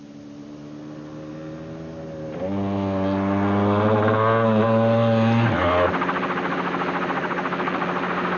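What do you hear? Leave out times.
Helicopter in flight.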